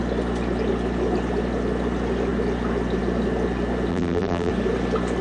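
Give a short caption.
Steady bubbling and trickling of water in a running fish tank, with a faint steady hum underneath.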